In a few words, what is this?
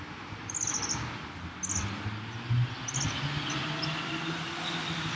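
bird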